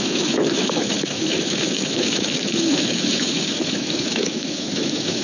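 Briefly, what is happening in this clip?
Hail and heavy rain coming down: a steady hiss of falling rain with scattered sharp clicks of hailstones striking hard surfaces.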